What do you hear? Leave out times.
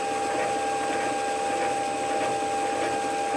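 Small metal lathe running steadily with a whine of several fixed tones while the turning tool takes a light finishing cut along the connecting rod's taper.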